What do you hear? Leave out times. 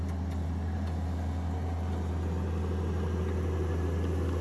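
Kubota compact track loader's diesel engine running steadily under load while grading soil with a blade.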